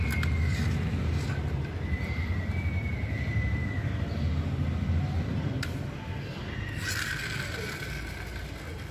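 Plastic wheels of a toy dump truck rolling over a rough stone floor, a low rumble that fades out over the last few seconds. A few thin high squeaks and a couple of sharp clicks come through on top.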